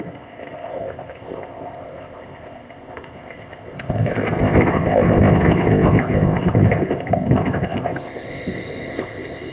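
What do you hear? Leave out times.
Scuba breathing heard underwater.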